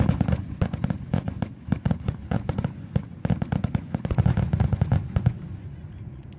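Aerial firework shells bursting overhead in rapid succession, a dense run of sharp bangs and crackles that thins out to fewer, quieter reports in the last second or so.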